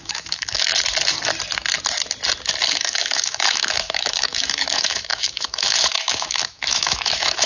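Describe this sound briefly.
Foil wrapper of a 1999 Topps Chrome baseball card pack crinkling and tearing as it is ripped open by hand.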